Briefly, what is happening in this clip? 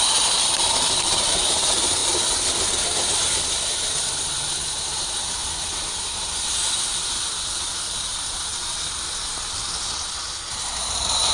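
16 mm scale live-steam garden-railway locomotive hauling its coaches, giving a steady running noise of steam and wheels on rail.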